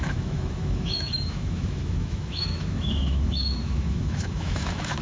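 Soft taps and rustles of stiff oracle cards being handled, with faint short high chirps about five times.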